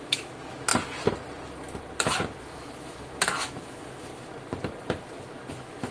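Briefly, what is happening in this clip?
Metal spoon and fork stirring and tossing spaghetti in tomato sauce in a non-stick frying pan. The cutlery scrapes and clinks against the pan at irregular intervals.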